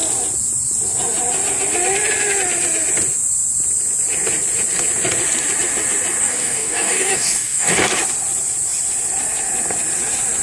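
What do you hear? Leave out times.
Axial SCX10 III Jeep Gladiator 1/10-scale RC crawler's electric motor and drivetrain whining, rising and falling in pitch with the throttle as it crawls over rocks, with two sharp knocks. A steady high hiss runs underneath.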